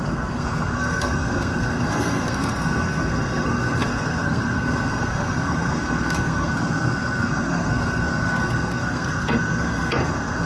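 Steady background hum of the room with faint high tones. Near the end come two sharp knocks about half a second apart, the second louder, as the man shifts his weight out of his wheelchair in a transfer.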